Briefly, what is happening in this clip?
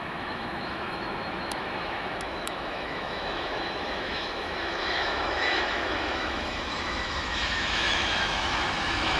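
Jet airliner engine noise.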